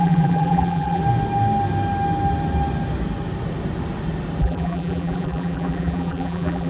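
Siemens C651 metro train's traction motors and inverter winding down as it brakes into a station: a low tone falls in pitch while a steady high whine fades out about three seconds in, leaving a steady low hum.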